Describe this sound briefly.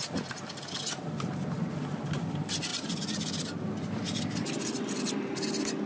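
Hand tools scraping and brushing dirt off an old house wall, in many irregular, rasping strokes.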